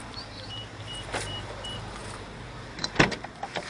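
Four short, evenly spaced high beeps, then a sharp click of a car door latch as the door is pulled open about three seconds in, with a few smaller clicks after it. A low hum runs under the beeps.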